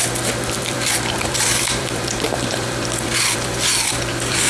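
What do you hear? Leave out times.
Corgi biting into and chewing a crisp apple held in a hand: a run of sharp, irregular crunches, over a steady low hum.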